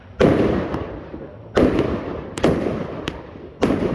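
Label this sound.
firework cake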